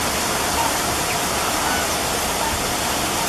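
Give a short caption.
Steady outdoor background hiss with a few faint, brief bird chirps now and then.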